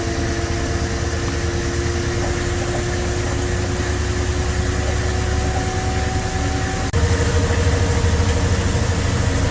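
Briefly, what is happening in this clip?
Samsung Bubble Shot 3 W9000 front-loading drum washing machine running its spin cycle: a low rumble with a motor whine that drifts in pitch.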